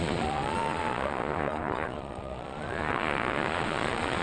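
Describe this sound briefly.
Loud, steady wind rushing over the camera microphone on a tandem paraglider at speed through tilting turns.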